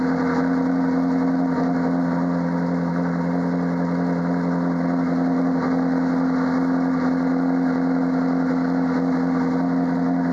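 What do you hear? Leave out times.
Ferrari 458 Challenge's 4.5-litre V8 idling steadily, heard close to the tailpipes.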